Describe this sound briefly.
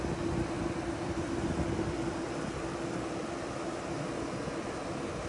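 Diesel engine of a JCB backhoe loader running steadily under load while its front loader bucket pushes a mound of soil.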